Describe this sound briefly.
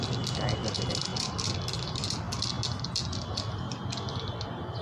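Quick small plastic clicks and rattles as a flexible-leg tripod is handled and its phone clamp is twisted tight onto the tripod head.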